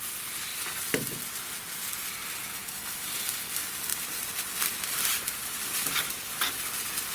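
Phantom Fireworks neon sparkler burning in the hand with a faint, steady fizzing crackle, broken by a few sharper pops of sparks.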